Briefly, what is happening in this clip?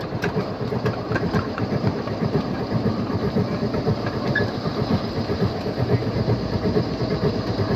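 Battery-powered ride-on miniature locomotive running along its track: a steady rumble of wheels on rail with a steady hum from the drive and a few light clicks.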